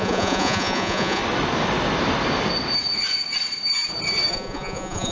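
Old railway passenger coaches rolling slowly past close by, their wheels rumbling over the rails. About halfway through, a high, steady wheel squeal sets in over the rumble and runs on to the end.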